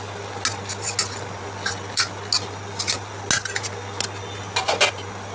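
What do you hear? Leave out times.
Steel spoon clinking against a perforated steel steamer pot as banana-leaf-wrapped fish parcels are moved about.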